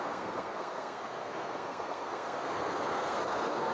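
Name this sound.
waves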